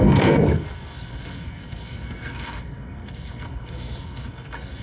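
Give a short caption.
Rubbing and scraping of a paper towel wiping oil off a car's oil pan around the drain plug.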